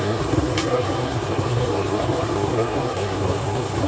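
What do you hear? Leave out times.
A straight razor's blade being rubbed in circles on a wet, very fine Hatahoshi whetstone in its gray slurry, a steady wet grinding scrape.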